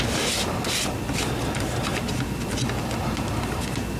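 Paper insert and booklet rustling and scraping against a plastic CD jewel case as hands handle them, with light clicks. The longer rustles come in the first second or so, then scattered soft ticks.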